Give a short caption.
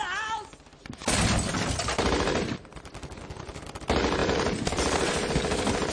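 Heavy gunfire in a TV drama shootout: rapid shots with glass and debris shattering and men shouting.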